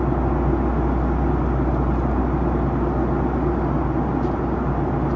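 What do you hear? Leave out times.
Steady airliner cabin noise inside a Boeing 737-900ER during descent: an even rush of airflow mixed with the hum of its CFM56-7B turbofans, heavy in the low range with a few steady low hum tones and no change throughout.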